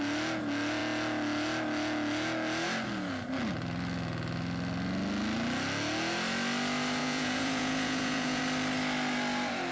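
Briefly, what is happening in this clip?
Chevrolet ZZ572 big-block V8 in a pickup truck, revved up and down several times.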